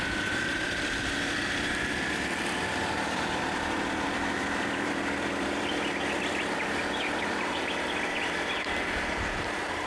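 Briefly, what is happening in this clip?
Motor vehicle engines running steadily at low level: a motorcycle and nearby truck idling and pulling away along a road.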